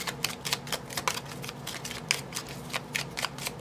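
A deck of oracle cards shuffled by hand: a quick run of short card snaps, several a second.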